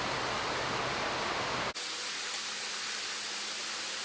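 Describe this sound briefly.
Steady rushing noise, like wind or running water.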